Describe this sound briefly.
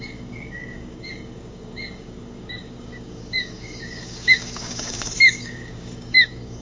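Osprey calling.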